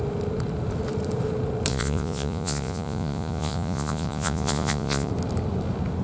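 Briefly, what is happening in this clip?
A steady low outdoor rumble with a faint steady hum in two stretches, broken by scattered sharp clicks and crackles.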